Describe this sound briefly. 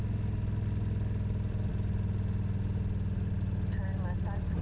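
Yamaha V Star 1300's V-twin engine running under way at steady road speed, heard from the rider's seat. Its note shifts in pitch a few times as the speed changes.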